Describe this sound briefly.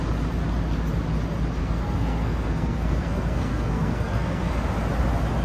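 City street traffic noise: a steady low rumble of passing and idling vehicles.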